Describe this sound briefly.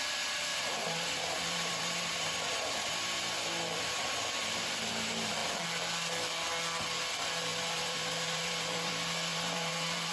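Angle grinder fitted with a paper cutting disc, running and cutting into a clear plastic container: a steady whir and rasp.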